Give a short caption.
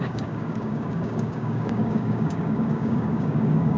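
Car in motion heard from inside the cabin: a steady low rumble of engine and road noise that grows gradually louder.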